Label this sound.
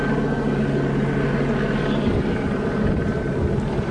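engine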